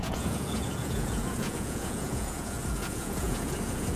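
Kuldeep 4x4 combine harvester running under load as its header cuts crop in waterlogged ground: a loud steady mechanical din with scattered sharp clicks and rattles.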